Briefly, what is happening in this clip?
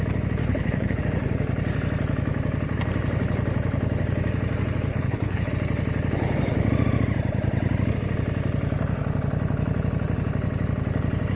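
KTM 890 Adventure R's parallel-twin engine pulling the bike along. The engine note rises and falls with the throttle and gear changes.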